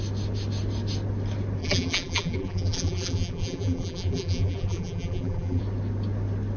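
Paintbrush mixing watercolour paint in a plastic palette well: a run of quick, light scratchy taps and scrapes against the plastic, with a few louder clicks about two seconds in.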